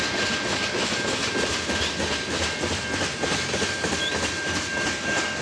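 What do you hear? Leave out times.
Freight train of tank cars rolling past a grade crossing, wheels clattering over the rails.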